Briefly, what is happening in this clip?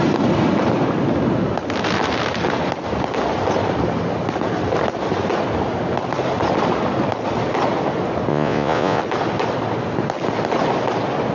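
Aerial fireworks shells bursting in quick succession.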